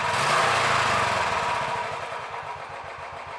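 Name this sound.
motorcycle exhaust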